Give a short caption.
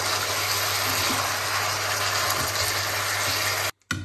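Chicken legs sizzling in a nonstick frying pan as they are stirred, a steady hiss over a low hum.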